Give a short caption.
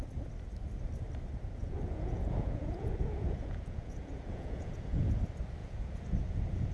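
Airflow buffeting the camera microphone in flight under a tandem paraglider.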